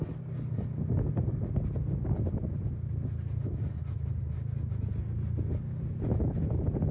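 Side-by-side UTV engine running steadily while driving on a dirt trail, with wind on the microphone and many short rattles and knocks, loudest for a moment about six seconds in.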